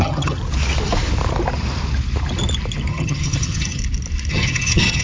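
Wind rumbling on the microphone, with water sloshing around a kayak and scattered knocks against the hull.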